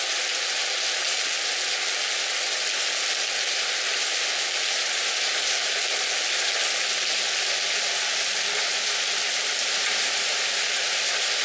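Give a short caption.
Torrential rain pouring down in a steady, dense hiss, slowly growing a little louder.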